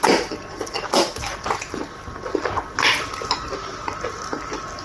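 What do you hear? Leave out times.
Close-miked mouth sounds of eating by hand from a bowl of okra stew.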